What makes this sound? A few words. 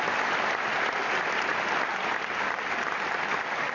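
applause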